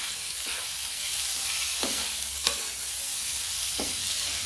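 Beef sizzling as it is sautéed in a nonstick frying pan, with a metal spatula stirring it and scraping and tapping against the pan about four times.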